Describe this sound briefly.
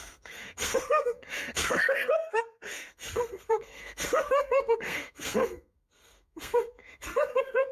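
A person's fit of high-pitched laughter, in repeated bouts of quick ha-ha pulses with short pauses between.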